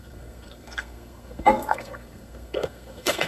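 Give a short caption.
A wire whisk clinking and knocking against a ceramic mixing bowl as milk is poured into a beaten egg mixture and whisked in: scattered sharp clinks.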